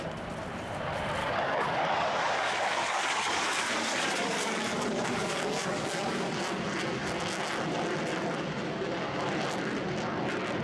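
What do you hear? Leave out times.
FTC-2000 Shanying jet trainer's turbojet engine, heard as loud jet noise from an aircraft flying past overhead.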